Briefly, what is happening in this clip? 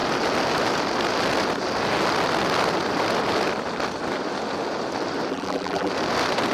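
Wind rushing over the microphone of a camera mounted on a moving road bicycle.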